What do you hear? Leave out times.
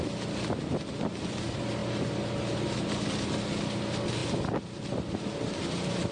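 Twin Suzuki outboard motors running steadily at cruising speed, an even engine drone under heavy wind buffeting on the microphone.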